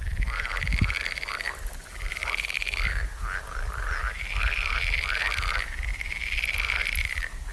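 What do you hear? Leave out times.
A chorus of animal calls, many overlapping, each rising and falling in pitch, over a low rumble.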